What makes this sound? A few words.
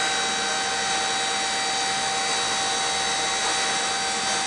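hydraulic pump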